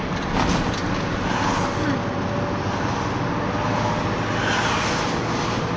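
Mercedes-Benz Sprinter minibus driving through town, heard from inside the passenger cabin: steady engine and road noise, with a brief clatter about half a second in.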